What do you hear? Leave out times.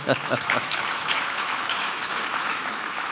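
Audience applauding.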